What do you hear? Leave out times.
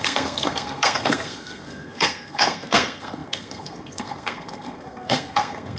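Golden retriever chewing a dehydrated pig ear: irregular crunches and cracks, a handful of them much louder than the rest.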